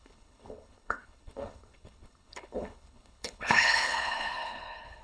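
A shot of soju being swallowed: a few small gulps and mouth clicks. Then, a little over halfway through, the drinker's long breathy, voiced 'kyaa' of satisfaction after the shot, fading out slowly.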